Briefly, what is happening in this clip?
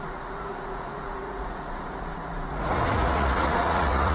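Diesel multiple-unit trains running through a station at close range, with a steady engine hum over the rumble of wheels on the track.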